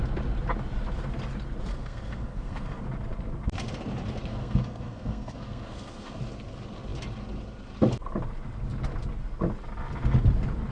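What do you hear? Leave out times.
Inside the cab of a 1992 Daihatsu Hijet mini-truck driving slowly over loose gravel: the carburetted 660cc three-cylinder engine running under a steady rumble of tyres on stones, with scattered clicks and knocks as the cab jolts.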